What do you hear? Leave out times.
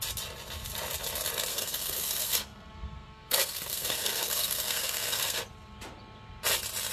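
Stick (MMA) welding arc from a 2.5 mm Chem-Weld 7000 rutile electrode, struck again and again for tack welds.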